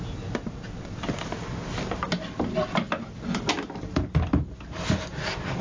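Typing on a laptop keyboard: irregular clicks and taps over a steady low hum.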